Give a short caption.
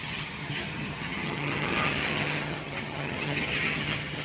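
WCAM3 dual AC/DC electric locomotive arriving with an express train.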